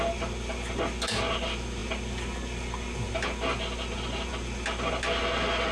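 Scattered clicks and knocks as the controls of an Admiral 16R11 tube television are worked by hand, over a steady low hum. The sharpest click comes about a second in.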